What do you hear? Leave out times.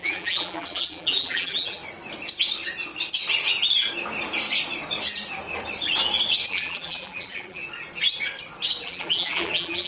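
European goldfinch chicks begging at the nest while the parents feed them: a constant, dense chatter of short, high-pitched chirps.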